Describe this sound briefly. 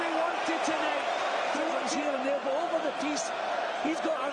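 Large arena crowd cheering and shouting without a break, many voices at once, in celebration of a heavyweight knockout.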